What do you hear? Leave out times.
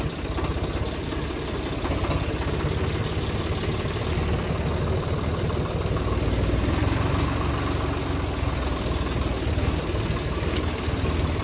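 Swaraj 855 tractor's three-cylinder diesel engine running steadily while driving along and towing a laser land leveler.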